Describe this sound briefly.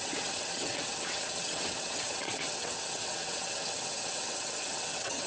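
Taro and lentil curry bubbling in a metal kadai while a ladle mashes and stirs it.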